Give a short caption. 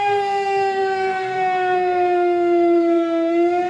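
Firehouse siren alerting for a fire call, sounding a slow wail. It rises in pitch, holds, falls.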